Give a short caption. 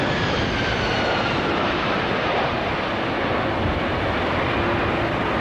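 Boeing 767 turbofan engines on approach: a steady jet whine whose pitch rises and falls several times as thrust changes, over gusty wind rumbling on the microphone.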